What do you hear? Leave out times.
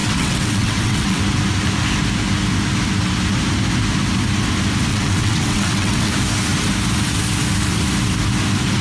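Plain pappadoms deep-frying in a pan of hot oil.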